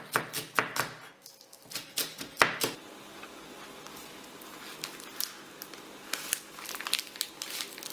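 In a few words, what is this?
knife chopping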